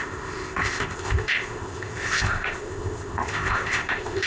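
Spatula folding a potato salad of sliced potatoes, pickles and bacon in a mixing bowl: soft, irregular scrapes against the bowl and wet squishes of the potatoes, with a few light clicks.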